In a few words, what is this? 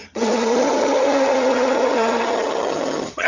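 fart noise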